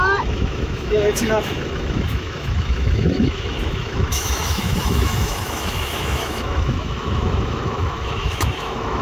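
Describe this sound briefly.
Wind buffeting the microphone in a constant, uneven low rumble.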